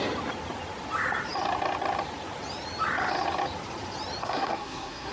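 Pileated woodpecker pecking and prying into soft rotten wood of a tree stump while hunting grubs, heard as three short bursts of rapid rough tapping. Faint small-bird chirps are heard in the background.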